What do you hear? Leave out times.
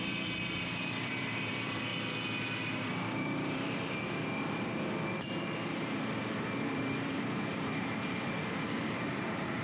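An engine-driven machine running steadily with a high whine.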